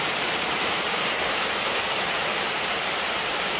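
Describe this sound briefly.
Heavy rain falling on a tarp roof covering, a loud steady hiss.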